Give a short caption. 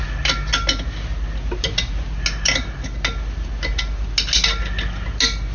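Irregular small metal clicks and clinks of a spanner working the sump plate bolts of a BSA Fury crankcase. The bolts are being nipped up gently, just enough to compress their spring washers.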